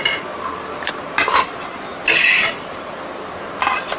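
Metal spatula scraping and clicking against a flat griddle as toasted pav are lifted off and moved to a plate: a few short sharp clicks, with a longer scrape about two and a half seconds in.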